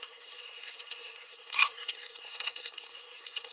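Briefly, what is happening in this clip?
Garlic cloves being peeled by hand: papery skins crackling and rustling, with knife clicks against the cutting board. A run of small irregular crackles and clicks.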